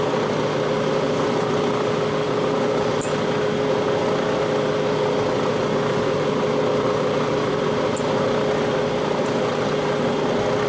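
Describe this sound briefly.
Vertical milling machine milling out a broken tap: a steady machine hum.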